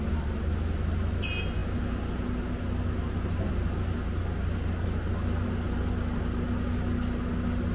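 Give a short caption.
Heavy diesel engine of working earthmoving machinery running steadily.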